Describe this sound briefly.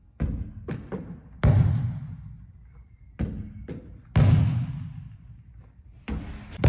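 A basketball bouncing on a gym floor, with a few scattered bounces and two loud hits that echo through the hall as the ball strikes the rim on warm-up shots.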